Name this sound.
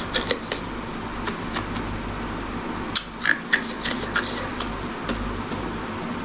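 chewing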